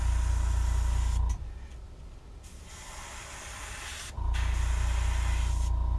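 Airbrush hissing as it sprays paint in short passes, stopping and starting several times. Under it, a small air compressor's motor hums loudly, cuts out a little under one and a half seconds in, and kicks back on about four seconds in.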